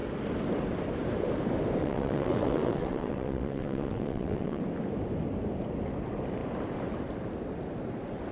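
Small surf washing in over sand and reef at the water's edge, mixed with wind on the microphone. The wash swells a little about one and a half to two and a half seconds in.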